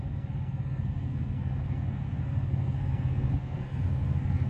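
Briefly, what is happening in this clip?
Diesel freight train approaching and passing.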